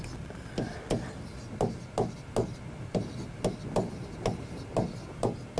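Stylus tapping and knocking against an interactive whiteboard screen as letters are handwritten, a sharp tap about twice a second.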